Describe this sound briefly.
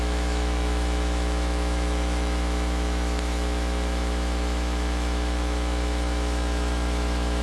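Steady low electrical mains hum with many overtones, under a layer of hiss; nothing else is heard.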